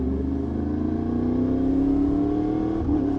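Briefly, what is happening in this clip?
Yamaha R1 inline-four sport-bike engine accelerating hard in gear.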